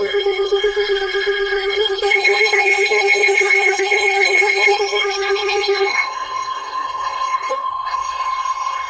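Weather radios sounding their alarm for a Severe Thunderstorm Warning: a fast-pulsing beep, joined by a second, higher pulsing alarm about two and a half seconds in. Both cut off about six seconds in, leaving the steady single-pitch warning alarm tone of the NOAA Weather Radio broadcast, which sounds just before the spoken warning message.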